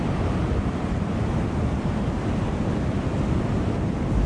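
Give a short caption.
River water pouring over a wide weir in a steady, loud rush of white water.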